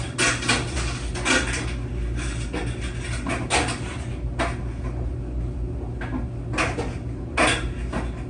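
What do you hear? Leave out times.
Laundry machine running.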